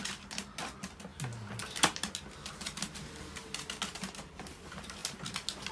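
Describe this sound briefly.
Irregular light clicks and rattles from a wire dog crate being tended, scattered through the whole stretch with no steady rhythm.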